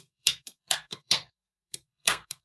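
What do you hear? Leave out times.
Small steel magnetic balls clicking and clacking together in quick runs as they are laid down and snapped into place by hand, with stretches of scraping rattle between the runs.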